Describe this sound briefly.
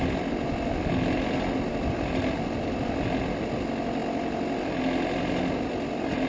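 Wood-Mizer LT70 band sawmill's engine running steadily while the saw head is parked and not cutting.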